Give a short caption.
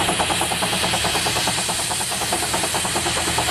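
Steam traction engine working under load as it pulls a plow: a steady, rapid beat of exhaust from its stack with a hiss of steam.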